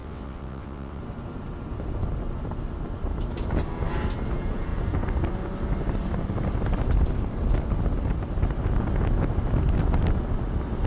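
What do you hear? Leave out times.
Race car engine heard from inside the caged cabin, running steadily at moderate revs in third gear at low speed, with rattles and clicks throughout.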